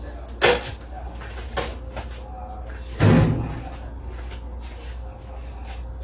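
Kitchen doors being handled: a sharp knock a little under half a second in, two lighter knocks, then a heavier thud about three seconds in as a cabinet or appliance door is shut.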